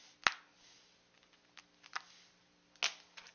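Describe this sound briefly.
Short-eared owl's bill clicking: a handful of sharp, separate clicks.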